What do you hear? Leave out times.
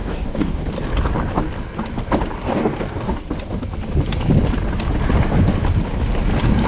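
Wind buffeting an action camera's microphone over the noise of a mountain bike riding a rough dirt singletrack: tyres on the ground and the bike rattling.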